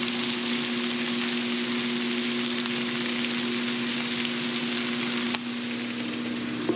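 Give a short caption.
Cabbage frying in a skillet on a gas burner: a steady sizzle.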